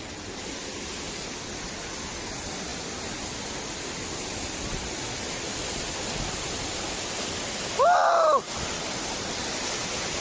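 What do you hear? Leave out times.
Steady rush of a fast mountain stream tumbling over boulders.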